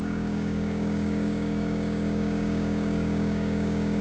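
EcoFlow dual-fuel portable generator running on LPG, holding a steady engine note while delivering about 1.6 kW of load. The sound cuts off abruptly near the end.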